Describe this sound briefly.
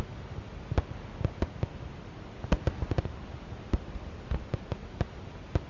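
Fireworks display.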